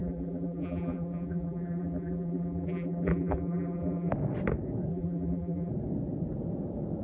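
Steady low rumble of an airliner cabin in cruise flight: engine and airflow noise heard from a window seat. A few sharp clicks come about halfway through.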